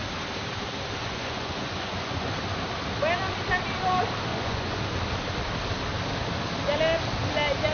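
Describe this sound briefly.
Steady, even rush of stream water spilling down a small rocky cascade into a pool.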